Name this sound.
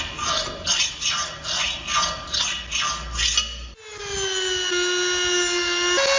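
file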